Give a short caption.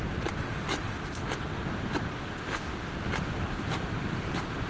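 Light clicks of chopsticks against a metal mess tin and a wooden bowl while eating.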